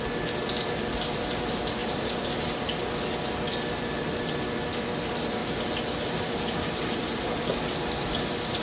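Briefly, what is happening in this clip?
Cornstarch-dredged chicken breast pieces sizzling steadily as they brown in a shallow layer of hot oil in a skillet.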